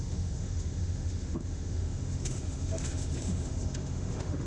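Small outboard motor running steadily at low speed, a constant low drone. A few light metallic clicks from fishing pliers and tackle sound over it.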